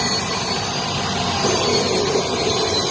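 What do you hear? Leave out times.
Table saw running and ripping wooden boards.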